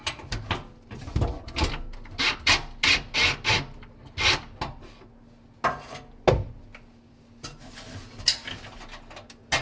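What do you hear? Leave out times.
A DeWalt Atomic cordless driver with a flathead bit unscrewing the metal hold-down clips under a kitchen sink.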